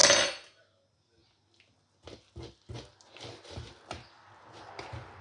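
A loud clatter of a kitchen utensil right at the start. Then, from about one and a half seconds in, a hand wire whisk beating flour into thick banana cake batter in a bowl: rhythmic strokes about three a second that thicken into steady wet scraping.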